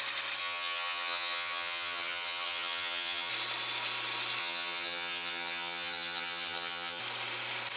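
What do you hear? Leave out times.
1942 South Bend 9A metal lathe running steadily, a continuous mechanical whir over a low hum.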